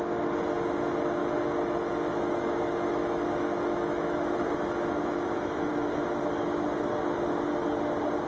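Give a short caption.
Steady electrical and mechanical hum of ICE electric trains standing and moving in the station throat, with a few fixed low tones over a noisy rumble.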